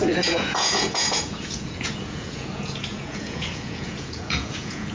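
Ceramic serving bowl and plates clinking as curry is served onto a plate of rice: two sharp clinks about a second in, and a lighter one near the end.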